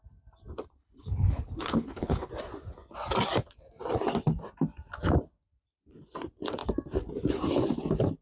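Cardboard parcel being torn open by hand: packing tape ripping and cardboard flaps scraping and crinkling in irregular bursts, with a short pause about halfway through.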